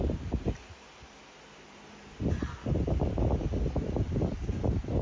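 Baby monkey sucking and gulping milk from a baby bottle, heard close up as rapid runs of short soft sounds: a brief run at the start, then a longer one from about two seconds in.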